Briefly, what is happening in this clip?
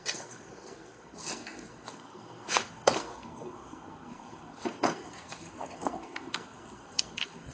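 Scattered short, light clicks and knocks at irregular intervals over quiet room tone.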